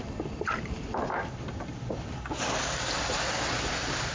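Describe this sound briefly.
Sliced mushrooms sizzling faintly in a hot stainless-steel pan under a glass lid, cooking without oil, with scattered small clicks.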